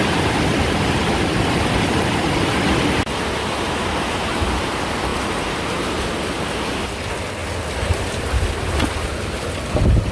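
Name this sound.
water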